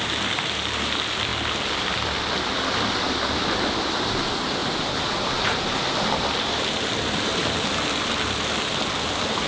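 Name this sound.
waterfall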